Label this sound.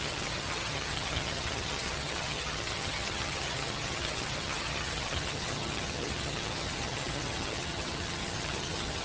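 rain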